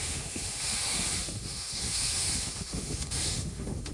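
Water hissing and sizzling on a hot steel coil, with wind rumbling on the microphone; the high hiss dies away just before the end.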